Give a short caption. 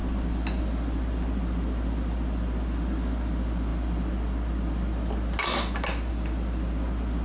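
Screwdriver tip clicking and scraping on metal in a few short, sharp bursts, some in quick pairs or threes, as it is worked behind a bent aluminium locking nail on a MerCruiser gimbal housing pivot pin to pry it straight. A steady low hum runs underneath.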